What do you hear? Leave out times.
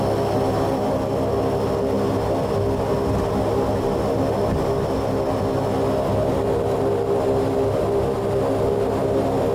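A Saab 340's twin General Electric CT7 turboprop engines and propellers running steadily at taxi power, heard inside the cockpit as a steady drone made of several pitched tones.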